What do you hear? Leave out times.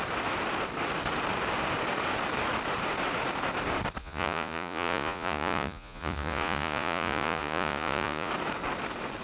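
Handheld gas torch hissing on.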